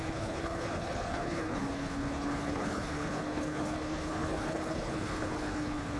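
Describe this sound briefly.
Bajaj Pulsar NS200's single-cylinder engine pulling under acceleration.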